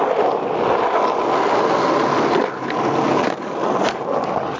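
Skateboard wheels rolling over rough asphalt in a steady, gritty rumble, with a few sharp clacks of the board near the end.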